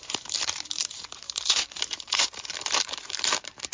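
A baseball card pack's wrapper being torn open and crinkled by hand: a run of irregular crackling and rustling.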